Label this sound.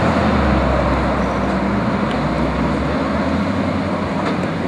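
vehicle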